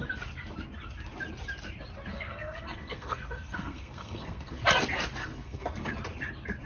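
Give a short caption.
Chickens clucking, many short calls overlapping.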